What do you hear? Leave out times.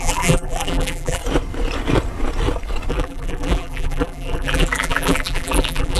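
Close-up chewing and crunching of ice, a dense run of crisp cracks and crunches as chunks bitten from a block of ice frozen in a water bottle are ground between the teeth.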